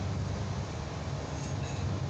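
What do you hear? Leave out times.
Ride inside a Scania Citywide LE Suburban bus (K320UB) under way: the low drone of its five-cylinder diesel engine.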